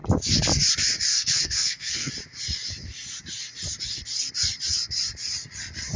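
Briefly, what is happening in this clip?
Sandpaper held in the hand being rubbed back and forth over a white panel door's face in quick, scratchy strokes, scuff-sanding it before painting.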